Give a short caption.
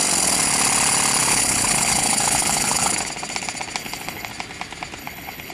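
Small vertical single-cylinder model steam engine running fast.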